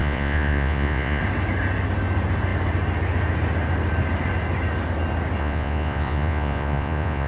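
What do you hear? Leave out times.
VIA Rail passenger train pulling away.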